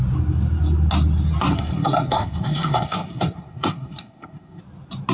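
Metal spoon clinking and scraping against a ceramic bowl: a run of light, irregular taps as seasoning is stirred, with a couple more clicks near the end.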